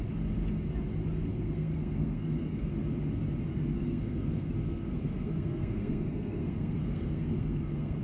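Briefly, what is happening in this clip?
Boeing 737-300's CFM56-3 turbofan engines running steadily at low thrust as the airliner taxis on the runway, heard from inside the cabin over the wing: a constant low rumble with a steady hum.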